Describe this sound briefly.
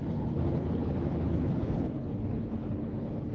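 A Rea Vaya city bus driving along, heard from on board: a steady engine and road noise, with the engine note rising and falling as the bus speeds up and slows.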